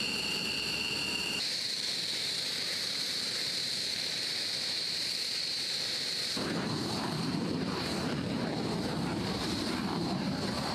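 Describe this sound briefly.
F-15E Strike Eagle's twin jet engines running on the ground, a loud steady high-pitched turbine whine over engine rush. The sound shifts abruptly several times.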